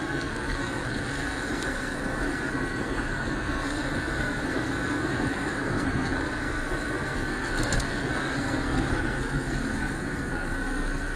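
A car driving on a wet road, heard from inside the cabin: steady engine and tyre noise with a thin steady whine throughout, and a brief click about seven and a half seconds in.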